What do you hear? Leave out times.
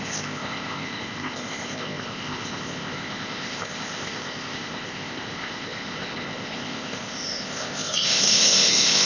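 NJ Transit push-pull train of double-deck coaches passing at speed: a steady rumble of wheels on rail. It grows louder.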